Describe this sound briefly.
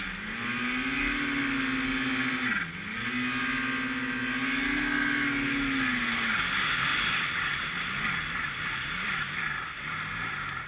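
240-horsepower Arctic Cat snowmobile engine revving up and down again and again as the sled carves through deep powder.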